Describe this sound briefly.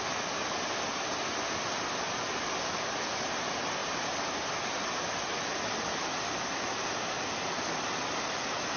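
The Dzhur-Dzhur waterfall pouring onto rocks: a steady, unbroken rush of falling water.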